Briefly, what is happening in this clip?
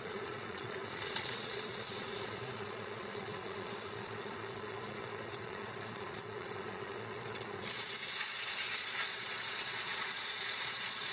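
Battered horse mackerel deep-frying in hot oil in a frying pan.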